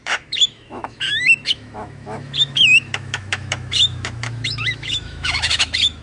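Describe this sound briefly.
Young male Javan myna singing: fast runs of harsh clicking chatter and squawks mixed with short whistles that slide up and down in pitch, going on almost without pause.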